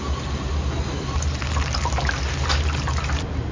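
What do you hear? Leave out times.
Battered tempura frying in a commercial deep fryer: the oil sizzles and crackles, over a steady low hum.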